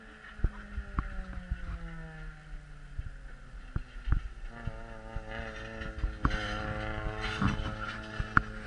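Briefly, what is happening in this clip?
Race car engine lapping a short oval track. Its pitch falls as the car goes by and the driver lifts.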